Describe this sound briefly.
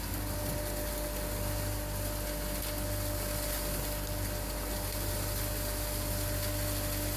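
Vacuum running steadily through a wide flexible hose: a constant hum with an even hiss over it.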